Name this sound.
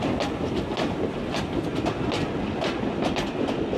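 steam train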